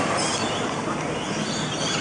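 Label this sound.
steam locomotive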